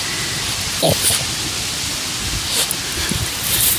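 Boston Terrier sniffing at close range in a few short bursts, the loudest about a second in.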